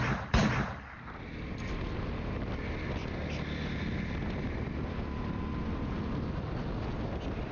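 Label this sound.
go-kart engine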